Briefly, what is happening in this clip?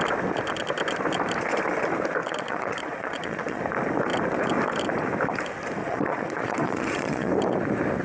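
Mountain bike descending rough dirt singletrack: a steady rush of tyre and wind noise, with frequent sharp clicks and rattles as it rolls over rocks and roots.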